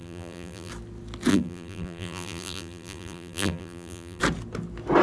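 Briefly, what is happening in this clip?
Hands kneading, pressing and stretching a large mass of glossy slime mixed with glitter and sequins, making irregular sticky pops, clicks and squelches.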